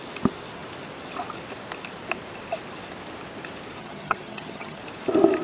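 Underwater sound heard by a camera below the surface over a reef: a steady low hiss with scattered sharp clicks, and a louder gurgling burst near the end.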